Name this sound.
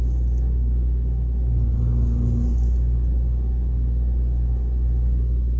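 rumble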